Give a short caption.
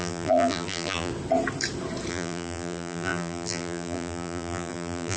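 Close-miked sounds of a person eating rice and fish curry by hand: chewing, with scattered small clicks of mouth and fingers on the plate as the rice is mixed.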